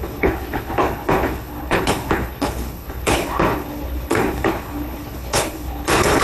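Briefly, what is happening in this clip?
Steel ladle stirring a watery rice, dal and vegetable mix in a stainless steel pressure cooker: irregular light scrapes and clinks against the pot.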